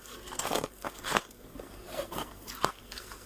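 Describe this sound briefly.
Hard freezer frost being bitten and chewed: a long run of irregular, crisp crunches.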